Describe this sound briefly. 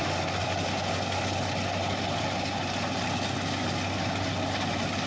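Kubota DC-70 rice combine harvester's diesel engine running steadily under load as the machine cuts through standing rice, a steady low hum with mechanical clatter on top.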